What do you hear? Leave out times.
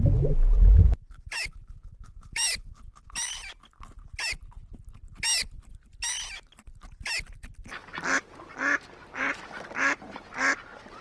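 Repeated short animal calls: about seven spaced calls.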